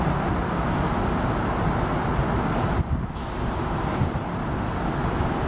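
Steady rushing background noise with a deep rumble, dropping briefly about three seconds in and again near the end.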